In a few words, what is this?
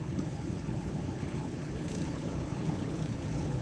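engine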